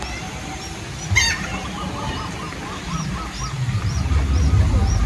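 Birds calling: a rapid run of short repeated calls, joined by a higher call repeating about twice a second. Under them is a low rumble that grows louder near the end.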